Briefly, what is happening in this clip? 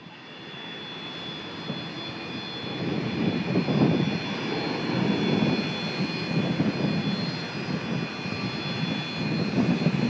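Jet aircraft engines running: a steady high whine made of several held tones over a rumble that swells and eases.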